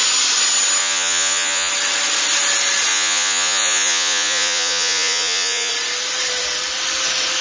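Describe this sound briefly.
Corded angle grinder switched on and cutting into metal. A steady motor whine with a harsh grinding hiss over it.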